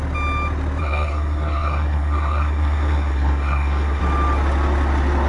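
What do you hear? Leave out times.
Toro 50D underground dump truck's diesel engine running.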